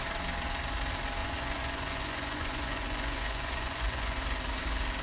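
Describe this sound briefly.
Small electric drill spinning a 3/32-inch bit into a phone's headphone jack, drilling into the broken tip of a 3.5 mm plug lodged inside.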